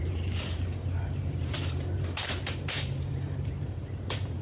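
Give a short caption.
Steady high-pitched drone of a summer insect chorus.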